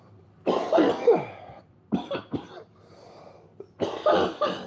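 A man coughing hard from cannabis smoke. There is a long bout of coughs, then a few short ones, and another bout starts near the end.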